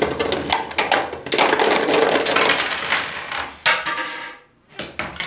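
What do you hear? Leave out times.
Clicks and small knocks of Beyblade parts being handled.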